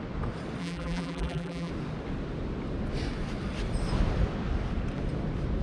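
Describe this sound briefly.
Wind buffeting the microphone over sea water lapping around a kayak hull, with a few faint clicks and knocks scattered through.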